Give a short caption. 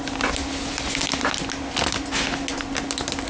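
Clear plastic bags around plastic model-kit sprues being handled, giving irregular crinkling and crackling.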